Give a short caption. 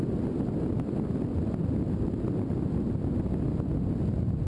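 Wind buffeting the camera's microphone during a tandem parachute descent under an open canopy: a loud, steady rumble.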